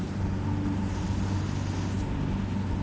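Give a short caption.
A rigid inflatable boat's outboard motor runs steadily at cruising speed, a constant low hum under a steady rush of water and wind noise.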